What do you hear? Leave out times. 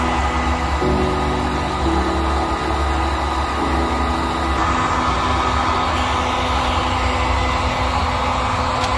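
Electric heat gun blowing a steady stream of hot air, softening old paint for scraping.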